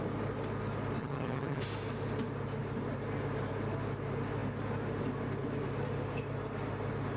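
Steady drone of a fire engine's diesel running at pump speed, under the hiss of a fire hose spraying water onto a burning car, with a short sharp hiss about two seconds in.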